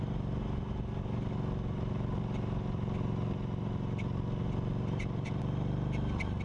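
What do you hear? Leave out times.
Harley-Davidson Night Rod Special's liquid-cooled V-twin under way, heard close up from the rear footpeg.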